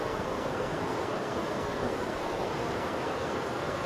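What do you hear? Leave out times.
Fast river rapids rushing steadily over stones, with two faint sharp clicks.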